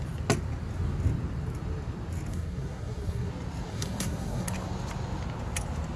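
Handling noise from a phone carried while walking: a steady low rumble with a few short sharp clicks, roughly one every couple of seconds.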